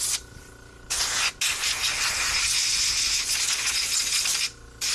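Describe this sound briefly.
Compressed-air blow gun blasting air through a carburetor being cleaned of varnish and gunk: a quick series of loud hissing blasts of varying length.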